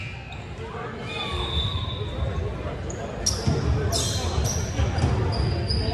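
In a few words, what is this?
scoreboard buzzer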